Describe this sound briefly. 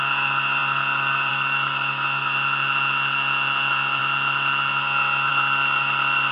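Electric drive motor of an Aquacraft Rescue 17 RC fire boat whining steadily at running speed, heard up close from on board, with water rushing past the hull.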